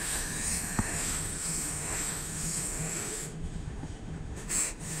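Pencil scratching across drawing paper in strokes: a faint, steady scratchy rasp for the first three seconds or so, then short separate strokes near the end.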